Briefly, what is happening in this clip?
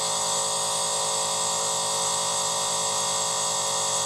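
Tabletop compressor nebulizer running, a steady electric buzz from its air compressor as it drives the medicine mist out through the mouthpiece.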